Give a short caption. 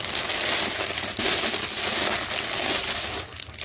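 A plastic poly mailer bag being torn open and crinkled by hand.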